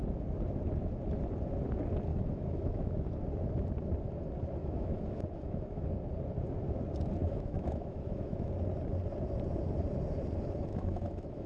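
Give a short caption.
Steady low rumble of a bicycle riding over a cobbled stone road, the tyres and frame shaking on the paving stones, with a few faint clicks.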